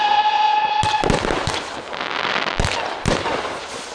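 Consumer fireworks going off: a whistle effect, drifting slightly down in pitch, cuts off about a second in. A quick cluster of sharp bursting bangs follows, then two more bangs, with crackling between them.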